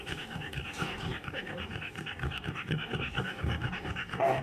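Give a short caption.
A small dog panting fast and steadily.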